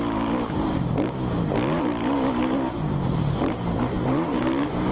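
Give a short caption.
Motocross dirt bike engine revving up and dropping back over and over as the rider accelerates and shifts around the track, heard through a helmet-mounted camera.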